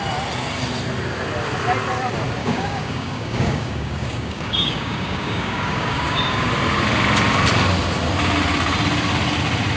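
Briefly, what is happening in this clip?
Busy street traffic.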